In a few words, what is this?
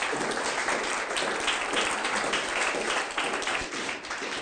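applause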